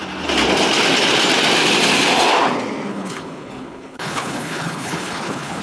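A truck drives out from under its load. A bundle of bamboo poles slides off the bed to the ground with a loud rushing, scraping noise lasting about two seconds, then dies away. About four seconds in it gives way to steady, quieter roadside traffic noise.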